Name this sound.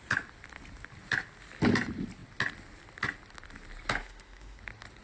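footsteps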